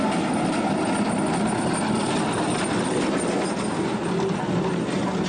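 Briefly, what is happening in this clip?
Vintage heritage streetcar rolling along street-embedded rails.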